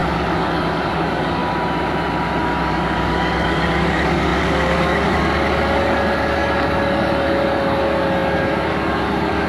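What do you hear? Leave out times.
Alsthom diesel-electric locomotive No. 4118 running steadily at low speed close by, its engine drone carrying a few whining tones that drift slowly up and down in pitch.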